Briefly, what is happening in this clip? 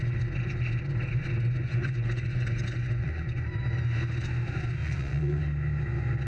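Off-road vehicle engine running steadily.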